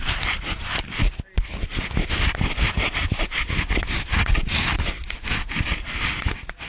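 Camera handling noise: rubbing and scraping over the microphone with many small knocks, as the camera is covered and moved about.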